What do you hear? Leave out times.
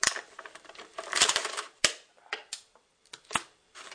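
Clear plastic toy packaging tray and plastic wrapping crinkling and crackling as hands work an action figure free. It comes in uneven spells of crinkles and sharp clicks, with short pauses between.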